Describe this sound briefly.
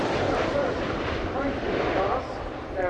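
CV-22B Osprey tiltrotor flying past low in aircraft mode, its two turboshaft engines and large proprotors making a loud rushing engine and rotor noise.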